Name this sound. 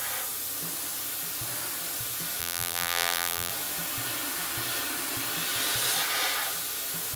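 spray gun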